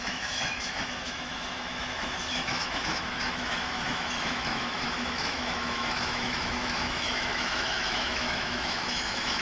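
Diesel-hauled freight train passing close by: the locomotive goes past first, then loaded flatcars roll by with wheel clatter on the rails, with a steady low hum and a level that grows a little louder.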